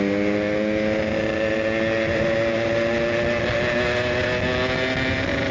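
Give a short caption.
Yamaha RX-King two-stroke single-cylinder engine pulling under way, its pitch rising slowly and steadily.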